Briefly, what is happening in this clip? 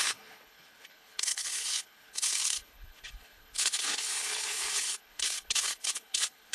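MIG welder arc crackling in stop-start bursts.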